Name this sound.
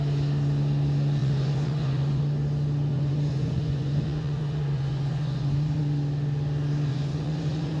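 jet engine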